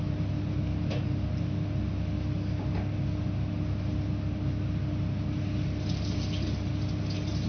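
Steady low electrical hum with an even hiss, from a running appliance or fan, with a couple of faint clicks.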